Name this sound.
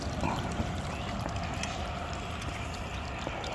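creek water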